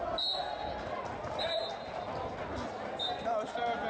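Three short, high squeaks of wrestling shoes on the mat, over the chatter of spectators in a gym.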